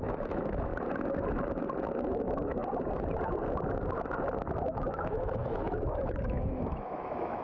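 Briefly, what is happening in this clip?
River current heard through an action camera held underwater: a loud, muffled rushing and gurgling with the treble gone.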